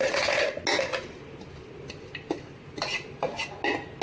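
A metal spoon scraping and clinking inside a stainless-steel mixer-grinder jar as ground almonds are emptied onto a plate. It is a string of short scrapes and sharp clinks, the sharpest about a second in, with more near the end.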